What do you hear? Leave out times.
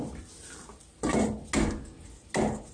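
Bread dough being knocked back and kneaded by hand in a stainless-steel bowl: irregular knocks and slaps of hand and dough against the metal, with rubbing and squishing in between.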